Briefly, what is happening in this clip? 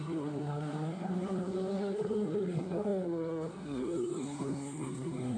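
Autocross racing car engine revving hard, its pitch climbing and falling back again many times as the car accelerates and slows around the dirt track.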